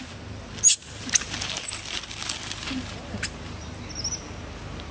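A long-tailed macaque screaming in shrill, wavering squeals as another monkey grabs it: one scream fades out at the start, and a second, longer one follows about a second in and lasts about two seconds. Fainter high chirps come near the end.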